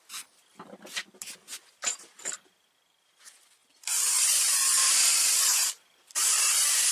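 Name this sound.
belt sander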